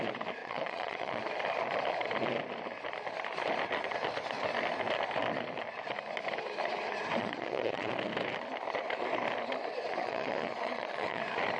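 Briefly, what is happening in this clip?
Plarail battery-powered toy train running along plastic track, heard close up from a camera riding on it.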